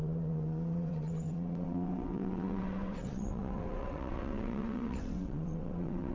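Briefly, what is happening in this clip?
Mitsubishi Lancer Evolution's turbocharged four-cylinder engine, heard inside a stripped, caged cabin, revving hard and falling back at each gear change, with a short sharp hiss at several of the shifts.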